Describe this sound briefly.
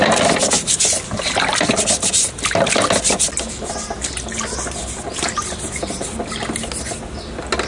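Pink-coated century duck eggs being washed in a stainless-steel bowl.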